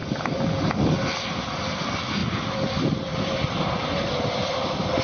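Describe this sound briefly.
Airbus A400M's four Europrop TP400 turboprops with eight-bladed propellers running at taxi power as the aircraft rolls past: a steady droning tone over engine noise.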